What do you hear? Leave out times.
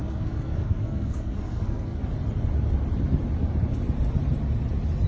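Steady low rumble of a car driving on an asphalt road, heard from inside the cabin.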